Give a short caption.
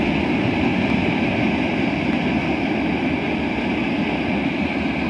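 Train rolling past on the rails.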